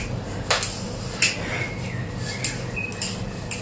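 Light footfalls on a laminate floor from jogging in place, heard as about six scattered soft taps and clicks over faint room noise.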